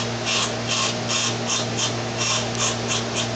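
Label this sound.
razor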